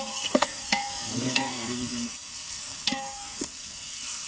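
Sliced onions and ginger-garlic paste sizzling in oil in a large aluminium pot. A perforated metal ladle stirs them, scraping and clinking against the pot several times, and each knock sets the pot ringing briefly.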